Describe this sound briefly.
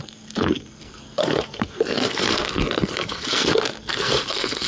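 Rummaging in a fabric tote bag.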